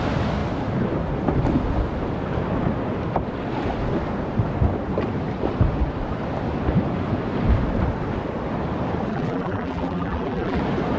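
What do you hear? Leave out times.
Steady rush of whitewater river rapids heard from a kayak, with scattered splashes of paddle strokes and wind buffeting the microphone.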